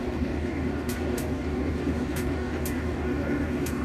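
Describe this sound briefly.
EMD GP7 diesel-electric locomotive's 567-series two-stroke V16 engine idling steadily.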